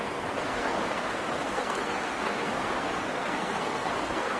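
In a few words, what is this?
river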